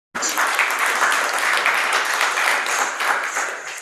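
Audience applauding: a dense patter of many hands clapping that starts suddenly just after the start and eases off toward the end.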